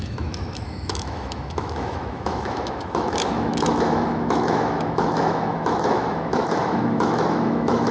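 Squash ball hits, sharp irregular smacks about two or three a second, each with a short echo off the court walls. A low steady hum comes in about three seconds in.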